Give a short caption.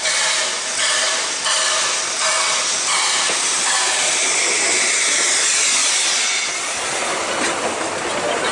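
Puffing Billy NA-class narrow-gauge steam locomotive working under steam.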